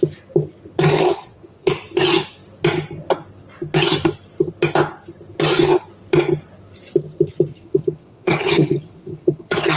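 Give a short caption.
Metal spoon scraping and knocking against a kadhai while stirring noodles.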